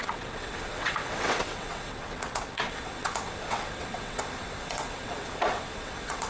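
Computer keyboard keys tapped in scattered, irregular keystrokes, with one louder key strike about five and a half seconds in.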